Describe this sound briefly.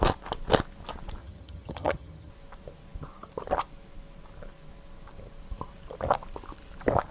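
Close-miked chewing and crunching of a mouthful of jajangmyeon noodles and kimchi.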